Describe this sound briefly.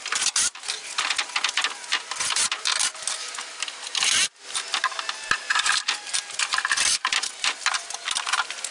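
Busy clicking, rattling and rustling of hands handling tools and small hardware at a pegboard, broken by a few sudden short gaps.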